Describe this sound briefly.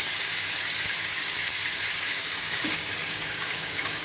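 Marinated chicken pieces sizzling in hot oil in a nonstick frying pan.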